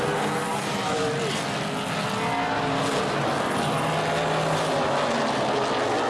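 Super late model stock cars running on a short oval, their V8 engines loud and steady, several engine notes overlapping and shifting a little in pitch.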